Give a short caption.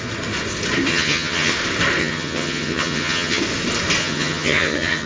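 Large lecture hall full of students at their desks: a dense, uneven hubbub of many low conversations mixed with paper rustling and small knocks and clicks.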